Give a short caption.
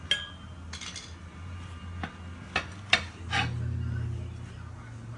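Metal tire tool clinking and knocking against a small kart wheel's rim as the tire is pried off, about six sharp clinks spaced irregularly, two of them louder.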